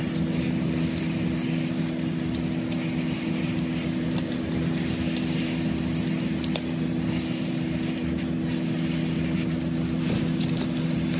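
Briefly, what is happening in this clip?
Scattered light clicks and scrapes of small metal hand tools working on an iPhone X's glass back, over a steady low hum.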